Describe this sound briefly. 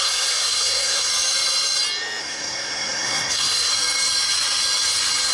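A power saw with a diamond blade cutting a stone pool coping piece to length.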